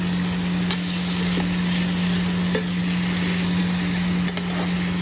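Matar paneer sizzling in a nonstick frying pan while a spatula stirs it, with a few soft scrapes and taps of the spatula, over a steady low hum.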